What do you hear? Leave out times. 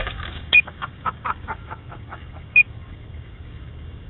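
Tricopter's electric motors and propellers whining loudly, the pitch rising and falling with the throttle.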